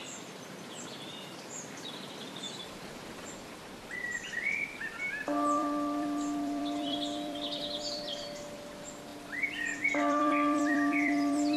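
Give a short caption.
Birds chirping and singing in a dawn chorus over a steady background hiss.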